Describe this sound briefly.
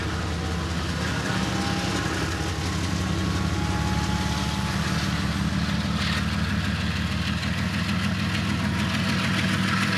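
Several BNSF diesel-electric freight locomotives passing close below, their engines running under power.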